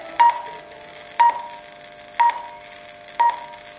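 Radio time signal marking the full hour: short beeps of about 1 kHz, one a second, four of them here, over faint steady tones.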